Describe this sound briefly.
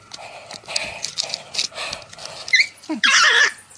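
A dog whimpering and yelping.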